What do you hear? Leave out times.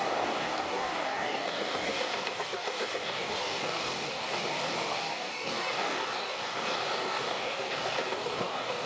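Container freight train of flatcars behind an EF66 electric locomotive passing close by at speed: a steady loud rumble of wheels with rapid clickety-clack over the rail joints.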